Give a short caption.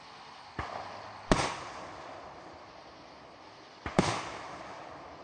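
Aerial firework shells bursting.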